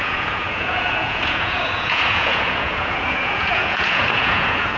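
Ice hockey play in an arena: skate blades scraping on the ice as a steady hiss, with sharp knocks of stick and puck about two seconds in and again about four seconds in.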